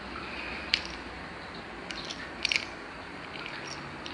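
Small clicks and light clinks of a Škoda Felicia car key and its metal Audi keyring fob being turned over in the hand: one click about a second in, a short cluster of clicks near the middle, and a faint one near the end.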